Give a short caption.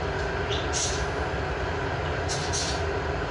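Glass electric kettle heating water: a steady rumble of water coming up to the boil, with a few short, faint high ticks now and then.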